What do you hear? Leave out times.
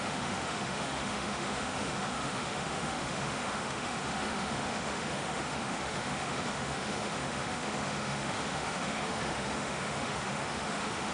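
Helicopter engine and rotor running steadily in flight, heard from inside the cabin as a loud, even rumble with a constant drone.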